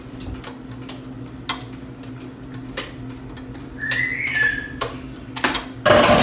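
Sharp clicks and light knocks as a knife is worked at a stubborn bottle's cap seal, with a brief high squeak about four seconds in and a loud rasping noise near the end.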